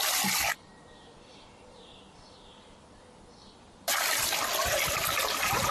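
Water pouring into an aluminium basin and splashing as hands rinse and rub a whole raw chicken in it. The water sound drops away about half a second in, leaving only faint background with a few soft chirps, and comes back loudly about three and a half seconds in.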